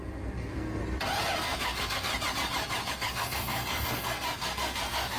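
1998 GMC pickup engine cranked over by the starter from about a second in, turning in an even rhythm without firing, while starter fluid is sprayed into the throttle body. It cranks but won't catch, which the mechanics put down to no spark.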